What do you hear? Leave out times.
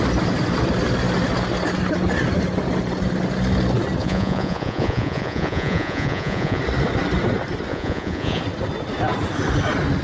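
Auto rickshaw engine running in street traffic.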